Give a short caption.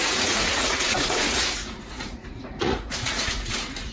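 Rustling and handling noise from a large plastic toy egg being turned in a child's hands.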